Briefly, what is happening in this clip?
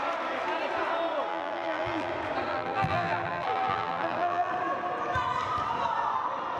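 Echoing hall noise of a kids' indoor futsal game: spectators and players shouting, with the ball repeatedly thumping off feet and the hard floor.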